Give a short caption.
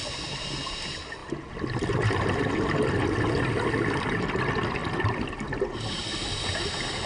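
Scuba regulator breathing underwater: a hiss on each inhale alternating with a longer, louder burble of exhaled bubbles.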